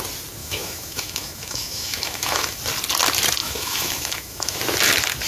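Plastic food packaging crinkling as it is handled, in short bursts about two and a half seconds in and again around four and a half seconds in.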